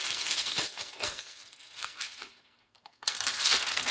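Aluminium kitchen foil being pulled off the roll with a dense, continuous rustle, then crackling as it is handled and pressed flat by hand. After a brief pause there is a louder burst of crinkling near the end.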